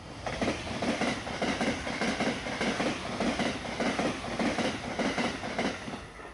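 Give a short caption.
JR West 683 series limited express electric train running through the station at speed.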